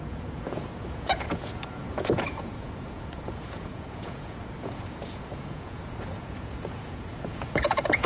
Sound effects > Natural elements and explosions
WOODFric-XY Zoom H4e Creaks of planks SoAM Sound of Solid and Gaseous Pt 1 Construction site
There is one sound of my first test field recording Library "Sound of Solid and Gaseous Pt.1" with Zoom H4e and Contact mic by IO Audio. Wish it will be useful! Record_by_Sound_of_Any_Motion SoAM